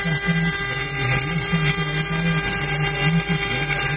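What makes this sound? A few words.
CNC router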